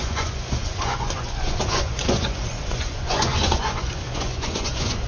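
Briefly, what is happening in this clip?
Pit bull-type dog panting and sniffing in short noisy breaths at irregular intervals, over a steady low rumble.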